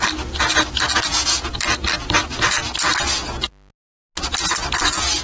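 Leonardo Furore Salt fountain pen's 1.1 mm stub nib scratching faintly across paper in quick cursive strokes, writing a signature. The strokes stop for well under a second about two thirds of the way in, then carry on.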